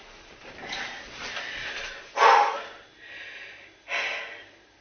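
A man's loud, short breaths and snorts close to the microphone: a strong one about two seconds in, then two weaker ones.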